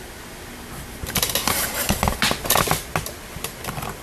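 Light, irregular clicks and taps of hands handling a sewing machine and drawing thread through its upper thread guides, starting about a second in and stopping near the end.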